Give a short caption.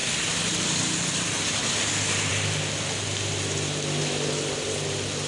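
Steady rain falling on a wet street, with vehicle engines passing on the road.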